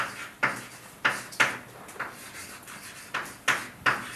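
Drawing strokes on a lecture board: about eight short, sharp scrapes at uneven intervals that stop near the end.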